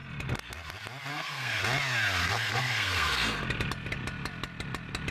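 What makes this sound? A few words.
chainsaw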